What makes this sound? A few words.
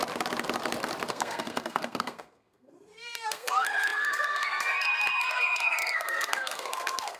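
children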